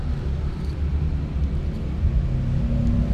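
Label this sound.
vehicle engine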